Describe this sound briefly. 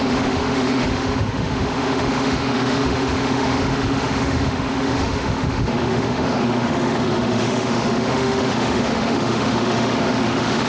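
A boat's engine running at a steady drone, with the rush of wind and water over it.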